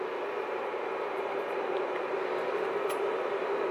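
Steady hum of a Z-Potter induction heater running, its fan noise carrying one held low tone, with a faint tick about three seconds in.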